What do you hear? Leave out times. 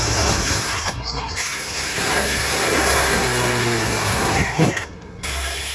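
Power drill with a 5 mm bit drilling holes through the solar-panel mounting brackets into an aluminium caravan roof.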